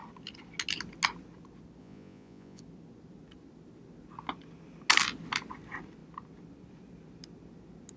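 Small plastic algebra tiles being set down one at a time on a paper worksheet: scattered light clicks and taps, with a louder cluster about four and a half seconds in.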